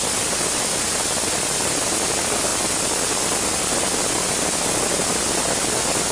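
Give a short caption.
Steady, even hiss like static, with no other distinct sounds.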